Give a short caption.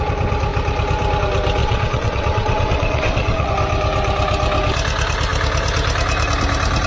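Swaraj 724 XM Orchard tractor's two-cylinder diesel engine running steadily under load while pulling a single-bottom plough through soil, its pitch wavering slightly as the load changes.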